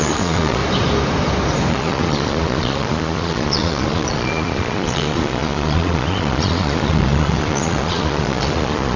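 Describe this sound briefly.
Steady outdoor city background hum with birds chirping here and there.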